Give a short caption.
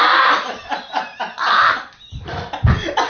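Men laughing uncontrollably.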